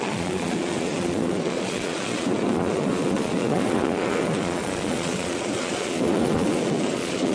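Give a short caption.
Thunderstorm wind and heavy rain.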